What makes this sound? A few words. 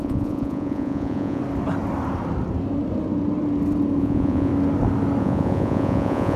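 truck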